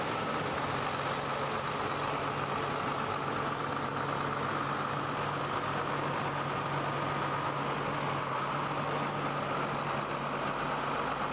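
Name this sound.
tractor engine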